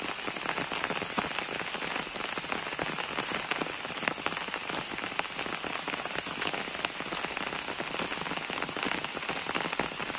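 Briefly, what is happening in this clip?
Steady rain falling on water and leaves, an even hiss of many drops.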